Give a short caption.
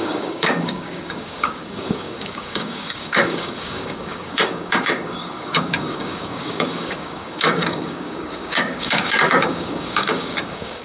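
Aerosol spray can hissing in three bursts.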